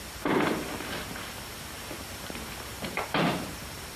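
Rear door of a Chevrolet sedan being worked: a sharp knock about half a second in, then a few small latch clicks and a firm clunk as the door is shut, a little over three seconds in.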